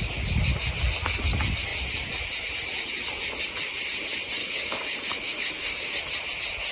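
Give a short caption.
Cicadas droning in a steady high-pitched chorus over the faint rush of a babbling stream.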